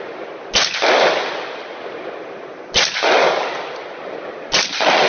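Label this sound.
rifle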